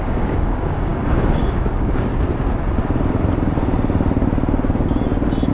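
Motorcycle engines running at cruising speed, heard from a moving bike riding among a group of motorcycles. About three seconds in, a steady engine drone grows louder.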